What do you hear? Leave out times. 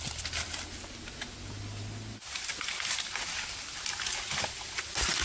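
Rustling and crinkling handling sounds with scattered clicks and a few sharp knocks.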